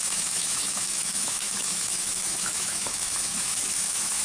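Chopped onions and garlic sizzling in hot oil in a pan, a steady hiss with scattered small crackles. Near the end a spatula starts stirring them and the sizzle grows a little louder.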